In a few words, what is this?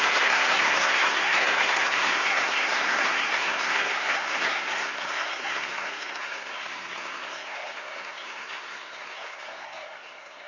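applause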